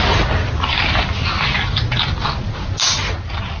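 Handling of a nylon compass pouch: faint rustling as the flap is folded over, then the pouch's buckle clicks shut with one sharp snap about three seconds in.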